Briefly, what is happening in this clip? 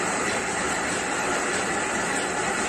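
Belt-driven screw oil expeller crushing mustard seed, running with a steady, unbroken mechanical noise.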